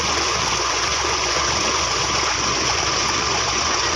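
Water gushing steadily out of a pipe outlet into a pond, churning the surface as it is pumped across from a larger pond.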